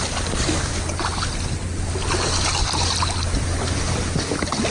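A hooked smallmouth bass splashing and thrashing at the surface in shallow water, heard as irregular small splashes over a steady rumble of wind on the microphone.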